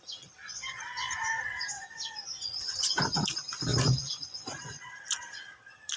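A rooster crowing once, a call of about a second and a half that starts about half a second in, with higher bird chirps after it. A couple of dull close thumps and a few sharp mouth clicks follow.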